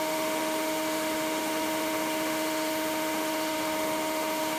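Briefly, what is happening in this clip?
TimberKing 2000 band sawmill cutting along a pine cant.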